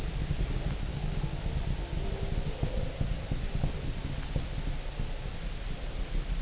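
Deep, steady rumble of the Saturn IB's first-stage rocket engines during ascent, with a faint hum above it.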